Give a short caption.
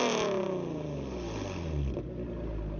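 Loud exhaust note of a 2011 B8 Audi S4's supercharged 3.0 V6 running through cat-delete downpipes and an Armytrix exhaust, revved while parked.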